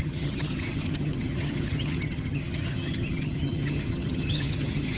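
Lakeside morning ambience: a handful of short, rising bird chirps in the middle, over a steady high-pitched insect drone and a low, even rumble.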